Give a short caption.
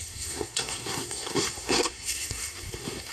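A person climbing up through a narrow rock crevice: scattered scuffs, scrapes and clicks of boots, hands and pack against rock and leaf litter.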